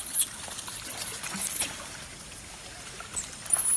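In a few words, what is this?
water splashing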